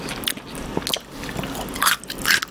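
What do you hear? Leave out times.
Close-miked chewing of crispy fried chicken and french fries.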